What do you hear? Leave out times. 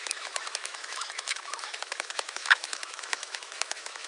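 Footsteps crunching on a dry, leaf-strewn dirt trail, a dense run of irregular crackles with a few louder cracks, over a faint steady rush of running water.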